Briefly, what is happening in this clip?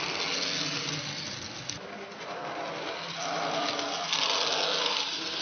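HO-scale model railcar running on the layout's track, its small electric motor and wheels whirring continuously.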